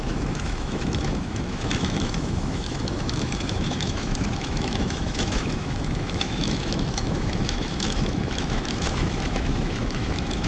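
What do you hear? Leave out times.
Road bike being ridden, with wind rushing over the microphone and tyre noise, and scattered light clicks.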